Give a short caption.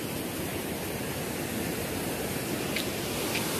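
Floodwater gushing through a concrete weir's spillway gap and churning below it: a steady, loud rush of water.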